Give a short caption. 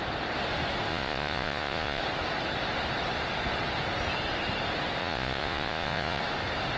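Steady outdoor background noise with a low rumble, unchanging throughout, with no distinct events standing out.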